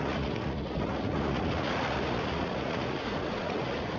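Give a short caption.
Wind buffeting the microphone of a small camera hanging from a kite in flight.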